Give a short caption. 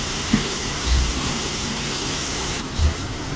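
Freshly grated coconut sizzling in hot ghee in a kadai, a steady frying hiss with a few light ticks.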